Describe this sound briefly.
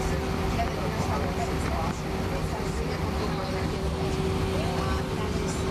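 Cabin noise of a jet airliner taxiing: a steady engine hum with one constant tone over a low rumble.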